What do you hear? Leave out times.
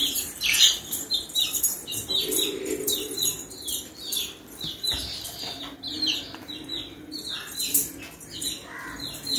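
Chicks peeping: many short, high, falling peeps in quick succession, going on throughout.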